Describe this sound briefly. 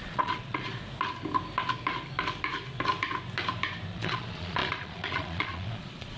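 Wooden spatula stirring urad dal frying in hot oil in a pan.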